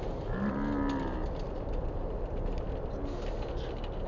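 A person's drawn-out vocal call, lasting about a second from about half a second in, its pitch rising then falling. It plays over steady low background noise, with a sharp knock near three seconds in.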